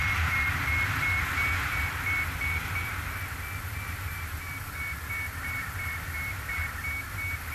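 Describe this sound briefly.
Wind rumbling on the microphone of a paraglider's camera, with a paragliding variometer giving a run of rapid, high beeps at a nearly steady pitch throughout, the beeping that signals the glider is climbing.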